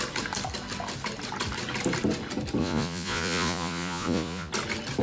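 Wire whisk beating an egg, milk and maple syrup mixture in a glass bowl: rapid liquid sloshing with quick, irregular clicks of the wires against the glass.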